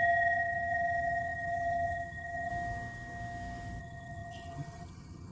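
A struck bell ringing out, its clear tone wavering slowly as it fades and dying away about four and a half seconds in.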